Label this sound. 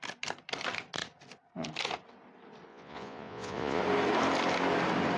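vehicle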